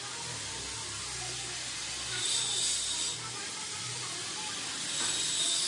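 Electric arc welding on steel grill bars: the crackling hiss of the arc, coming in short bursts with a fainter hiss between them.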